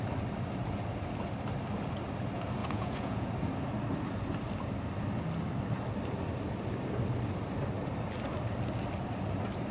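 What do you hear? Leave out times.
Pork belly sizzling steadily on a griddle over a portable butane stove, under a constant rumble of wind and sea.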